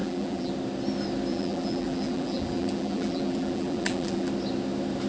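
Steady low electrical hum of the recording's background, with a series of faint high chirps in the first half and a single sharp click about three and a half seconds in.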